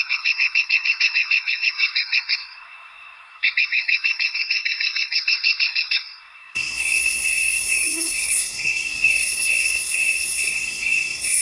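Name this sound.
animal calls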